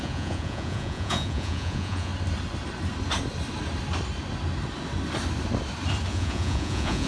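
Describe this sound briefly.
Freight train's covered hopper cars rolling past close by: a steady low rumble with sharp wheel clicks over the rail joints.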